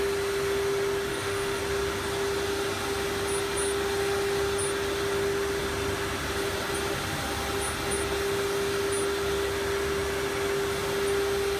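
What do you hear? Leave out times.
SGMNC automatic loading/unloading CNC router running.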